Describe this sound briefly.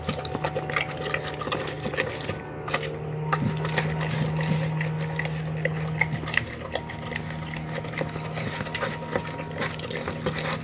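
A dog eating from a plastic tub: irregular wet licking and chewing, with tongue and teeth clicking and knocking against the plastic.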